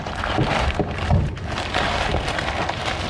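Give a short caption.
Thin plastic protective wrap rustling and crinkling as it is handled and pulled off a device, with a few soft knocks along the way.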